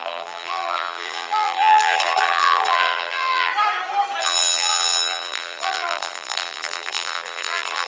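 Spectators shouting and cheering at a boxing bout, with the ringside bell ringing once for about a second about halfway through to end the round, after which the boxers separate.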